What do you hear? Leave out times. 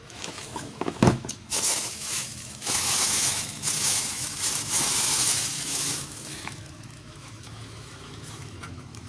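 Plastic packaging crinkling and rustling, with scattered clicks and knocks as a boxed hair dryer, its plug, cord and diffuser attachment are handled.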